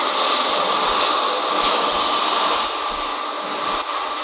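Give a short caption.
Jet engine noise from a Frontier Airlines Airbus A320-family airliner coming in low to land and touching down, a steady rush with a constant whine on top.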